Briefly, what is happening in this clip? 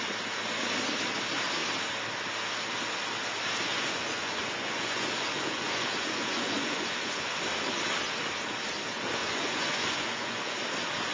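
Steady rush of a boat's churning wake and wind buffeting the microphone while the boat runs under power.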